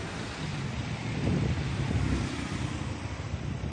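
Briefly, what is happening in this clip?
Street traffic, with cars driving past close by.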